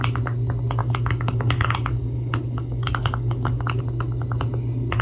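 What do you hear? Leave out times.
Continuous typing on a GMMK Pro mechanical keyboard with lubed and filmed Banana Split linear switches, Durock V2 stabilizers, ePBT ABS keycaps and an aluminium plate with Poron foam: a fast, uneven stream of keystroke clacks. A steady low hum sits underneath.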